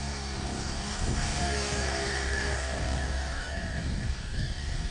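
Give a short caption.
Small dirt-bike engine running as the motorcycle pulls away.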